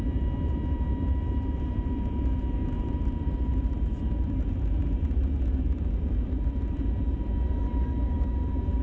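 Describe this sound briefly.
Airbus A321neo jet engines heard from inside the cabin, running steadily at low thrust before takeoff power: a deep rumble with a constant high whine.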